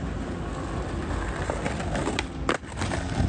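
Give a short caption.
Skateboard wheels rolling over stone paving with a steady rumble, broken by sharp clacks of boards striking the ground.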